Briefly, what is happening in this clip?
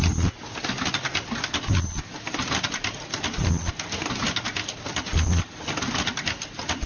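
Automatic disposable-mask making machine running: a dense rapid clatter of its mechanism.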